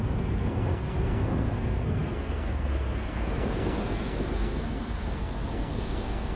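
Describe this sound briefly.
Sea water rushing and splashing along the hull of a moving boat, with wind buffeting the microphone and a steady low rumble underneath.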